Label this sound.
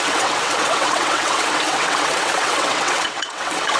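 stream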